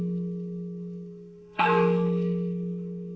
hoscheid, sound object, forest gong - hoscheid, sound object, forestgong
At the Hoscheid Klangwanderweg - sentier sonore, deep in the forest you can find this sound object by Michael Bradke entitled Wald Orgel.
Its a steel tube hanging between two trees, that can be played with a wooden panel.
Hoscheid, Klangobjekt, Waldgong
Auf dem Klangwanderweg von Hoscheid. Tief im Wald ist dieses Klangobjekt von Michael Bradke mit dem Titel Waldgong zu finden. Es ist eine gestimmte Stahlröhre, die zwischen zwei Bäumen hängt und mit einem hölzernen Stock gespielt wird.
Mehr Informationen über den Klangwanderweg von Hoscheid finden Sie unter:
Hoscheid, élément sonore, gong sylvestre
Cet objet de Michael Bradke intitulé le Gong Sylvestre se trouve sur le Sentier Sonore de Hoscheid, profondément enfoncé dans la forêt. Il se présente sous la forme d’un tube suspendu entre deux arbres que l’on fait sonner à l’aide d’un morceau de bois.
Informations supplémentaires sur le Sentier Sonore de Hoscheid disponibles ici :
Hoscheid, Luxembourg